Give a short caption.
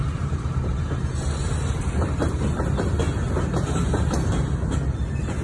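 Freight train of boxcars and covered hopper cars rolling past close by: a steady, loud rumble of the cars, with scattered clicks of steel wheels over the rail joints.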